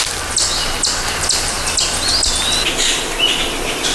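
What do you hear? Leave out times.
Wild songbirds chirping and calling, many short high chirps in quick succession, over a low steady hum for the first part.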